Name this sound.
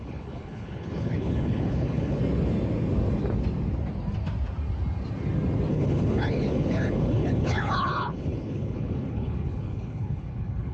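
roller coaster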